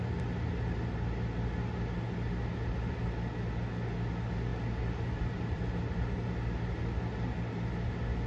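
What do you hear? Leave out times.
Steady low mechanical hum that holds at one level throughout.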